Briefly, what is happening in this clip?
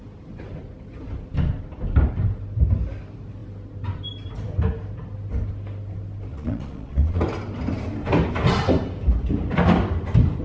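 Kitchen drawers and cupboard doors being pushed shut one after another: short sliding rumbles ending in knocks and bangs.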